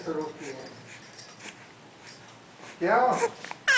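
A baby whimpers with a short rising and falling wail about three seconds in, then breaks into a loud, high-pitched cry just before the end.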